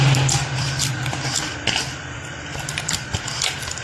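Fist punching and kneading stiff semolina dough in a stainless steel bowl: soft squishing with scattered faint clicks and taps. A low steady hum is there at first and fades about half a second in.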